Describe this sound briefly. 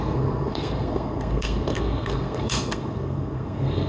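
Sharp plastic clicks at irregular intervals as small buttons on a toy's pink plastic lock are pressed one at a time, entering a code.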